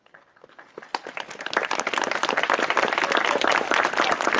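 Audience applauding. A few scattered claps begin about a third of a second in and swell into full, steady applause by about two seconds.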